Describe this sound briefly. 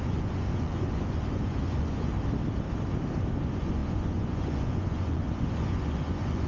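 Steady drone of a motor boat's engine under way, a constant low hum under the even rush of water and wind.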